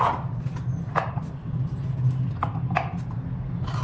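A dog barking, several short barks spread out over a few seconds, over a steady low background hum.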